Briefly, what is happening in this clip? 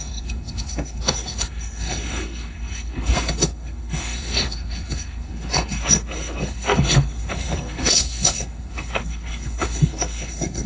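Jigsaw puzzle pieces being slid, tapped and pressed into place on a wooden table by small hands: scattered light taps and scraping rubs.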